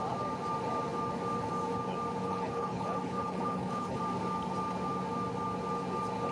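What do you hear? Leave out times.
Cabin noise of a Mitsubishi CRJ-900LR regional jet taxiing, its rear-mounted turbofans at taxi power: a steady high whine over a constant low rumble.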